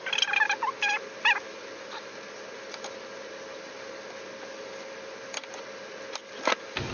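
Poultry calling in the background: a quick run of about five short, pitch-bending calls in the first second and a half. After that only a few faint clicks are heard over a steady low hum.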